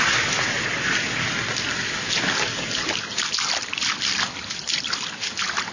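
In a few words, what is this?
water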